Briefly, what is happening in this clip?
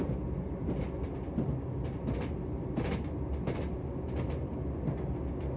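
Passenger train heard from inside the carriage while running: a steady rumble with frequent sharp clicks of the wheels over the rail joints.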